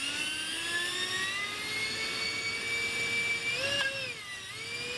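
Five-blade electric ducted fan on its stock 3200 kV outrunner brushless motor spinning up to a high whine with several overtones, run as a dynamic-balancing test. The pitch dips briefly near four seconds and then climbs back.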